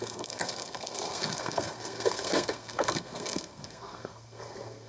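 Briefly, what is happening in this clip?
Plastic packaging bags crinkling as the vacuum's parts are handled, with scattered sharp clicks and knocks of the plastic handle being fitted and snapped onto the body.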